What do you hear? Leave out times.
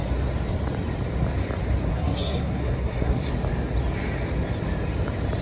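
Outdoor lakeside ambience: birds calling now and then over a steady low background rumble.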